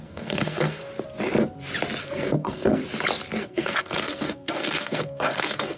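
Slime being pressed, squeezed and kneaded by hand, with many short, irregular crackles and pops.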